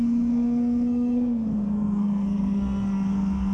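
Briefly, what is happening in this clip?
Racing kart engine heard onboard at speed through a lap. Its pitch climbs and holds high on the straights.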